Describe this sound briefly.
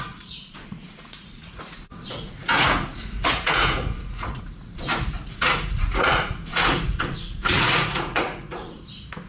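Irregular clunks and knocks of steel coil springs being worked into a Nissan Patrol's front spring seats, metal striking metal.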